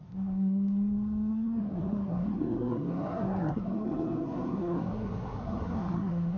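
Chevrolet Corvette C8 Z51's 6.2-litre V8, fitted with an aftermarket exhaust, accelerating hard under load. It gets loud about half a second in and its pitch climbs, drops briefly near the middle at an upshift, then climbs again.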